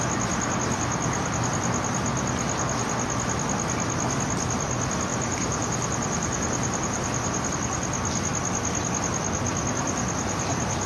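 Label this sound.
insect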